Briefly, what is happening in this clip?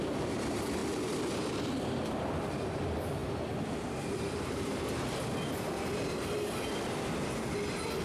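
CSX freight train's autorack cars rolling past close by: a steady, loud rumble and clatter of steel wheels on the rails.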